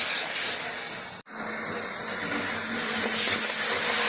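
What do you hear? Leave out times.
Model train passing close by, its electric motor whirring and wheels running on the track, growing louder as it nears.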